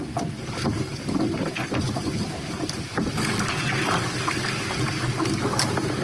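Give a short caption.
Wind buffeting the microphone aboard a Hobie 18 catamaran under sail, over the rush of water along the hulls.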